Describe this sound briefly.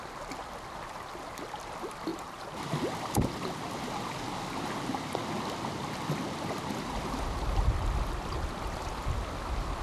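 Stream running steadily.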